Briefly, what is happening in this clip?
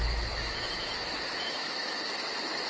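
Steady insect chorus: a continuous high trill with fast, even pulsing above it.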